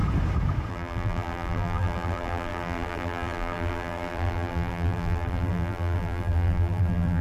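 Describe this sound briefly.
LHB express train passing close at speed, its wheels clattering rapidly over rail joints under the steady rush of the coaches.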